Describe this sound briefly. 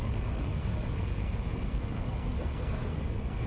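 Interior running noise of an N700 Shinkansen train at speed: a loud, steady low rumble.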